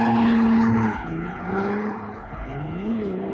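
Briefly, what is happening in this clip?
Drift car's engine revving with tyres squealing through a slide.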